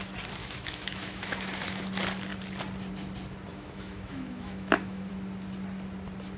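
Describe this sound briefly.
Clear plastic packaging bag crinkling in several spells as a dash cam accessory cable is unwrapped, with a couple of sharp taps, over a steady low hum.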